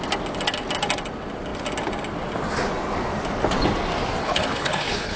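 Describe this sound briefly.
Steady road and traffic noise heard from a moving bicycle on a city street, dotted with scattered sharp clicks and rattles.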